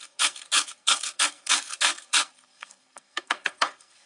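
Chef's knife chopping a graham cracker into crumbs on a plastic cutting board: rapid sharp chops, about five a second, then a short pause and a quicker run of chops near the end.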